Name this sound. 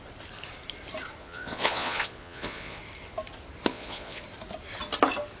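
mixer grinder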